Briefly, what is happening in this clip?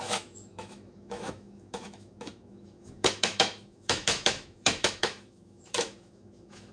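A knife scraping food off a plastic cutting board into a cooking pot.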